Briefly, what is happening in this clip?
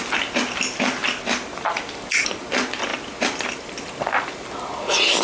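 Close-miked wet chewing and crunching of a mouthful of beef rib soup with rice and kimchi, a rapid run of small crunchy clicks.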